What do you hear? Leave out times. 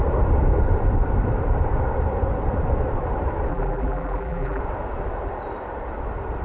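Steam train hauled by the LNER V2 locomotive 'Green Arrow', running with a continuous heavy noise.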